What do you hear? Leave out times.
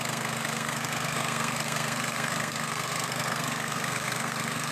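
Small engine running steadily, driving a floating fish-feed pellet extruder while it turns out pellets.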